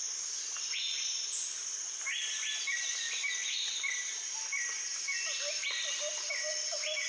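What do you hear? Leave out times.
Tropical forest ambience: a steady high-pitched drone of insects under many repeated chirping and whistling bird calls.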